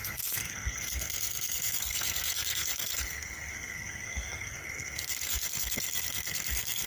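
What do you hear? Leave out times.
Night insects chirring steadily in high tones.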